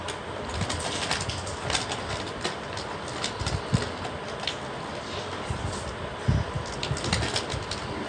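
Clear plastic packets crinkling and rustling while gold-coloured jewelry is handled, with irregular light clicks and jingles from the metal pieces.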